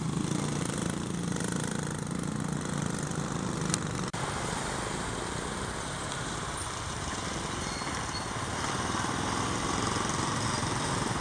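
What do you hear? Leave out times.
Diesel locomotive engine idling with a steady low hum, joined by a small motorcycle engine passing.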